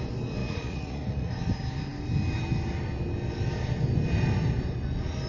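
Electric 500-size RC helicopter with a new 1600 KV brushless motor hovering: a steady motor whine and rotor whirr, its pitch rising and falling slightly.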